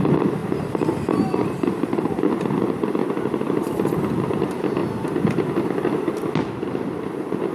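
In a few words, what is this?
fireworks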